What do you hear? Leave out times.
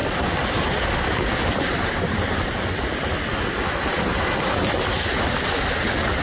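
Wind-driven lake waves breaking and washing against shoreline rocks, a steady rushing surf with slow swells, mixed with strong wind gusting on the microphone.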